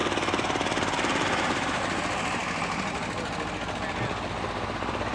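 Engine running steadily with a fast, rough rattling beat.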